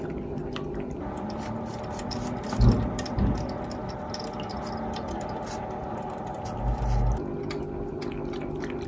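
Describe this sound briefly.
A PetSafe Avalon ceramic cat drinking fountain running: water trickling and dripping over its spout above a low steady hum, as a Maine Coon cat laps at the stream.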